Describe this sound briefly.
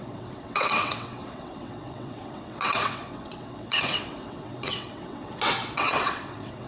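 Metal spoon clinking against a glass bowl as a vegetable salad is tossed.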